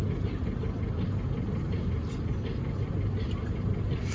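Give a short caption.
Steady low rumble of street traffic.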